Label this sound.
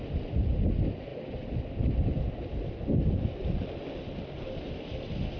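wind and water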